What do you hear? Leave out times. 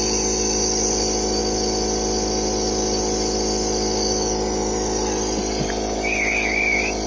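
Nebulizer compressor running steadily, a constant hum made of several steady tones over a faint hiss.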